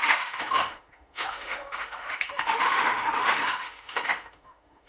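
Stones being pushed and shifted by hand inside a plastic bucket filter, a gritty rattling and grinding clatter as the top layer of filter stones is laid. It comes in two stretches with a short pause about a second in, then a brief burst at the end.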